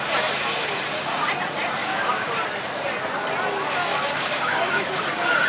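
Indistinct chatter of a crowd, with no clear words, over a steady background hiss.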